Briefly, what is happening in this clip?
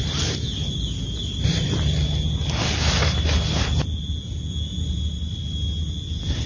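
A plastic tent clip snaps onto a tent pole with one sharp click.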